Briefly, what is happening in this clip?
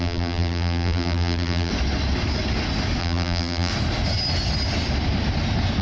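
Union Pacific freight cars loaded with containers rolling past: a steady rumble of steel wheels on rail.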